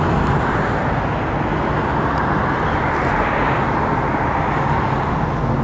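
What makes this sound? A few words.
traffic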